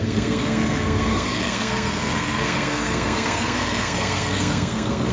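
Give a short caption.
Square-body Chevy Suburban mega mud truck's engine running hard and steady as the truck drives through a mud pit.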